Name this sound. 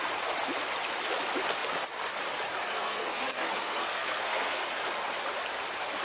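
kingfisher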